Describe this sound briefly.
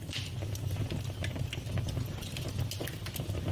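Wood fire of burning logs crackling.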